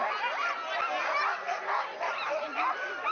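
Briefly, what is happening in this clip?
A team of harnessed sled dogs barking and yelping together in a dense, overlapping chorus, the typical excited clamour of sled dogs waiting to be let go at a race start. Crowd voices run underneath.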